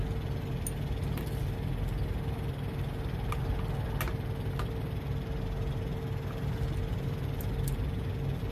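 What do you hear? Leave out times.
Steady low hum of an idling semi-truck diesel engine.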